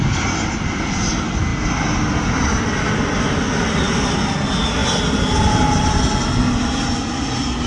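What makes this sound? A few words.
jet airliner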